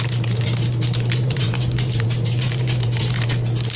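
Plastic wrapping crinkling in short crackles as a bundle of bagged diamond-painting drills is handled, with a louder rustle near the end as it is moved and set down.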